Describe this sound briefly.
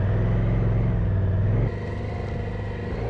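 Adventure motorcycle engine running under load while riding in soft sand, its pitch rising and falling with the throttle.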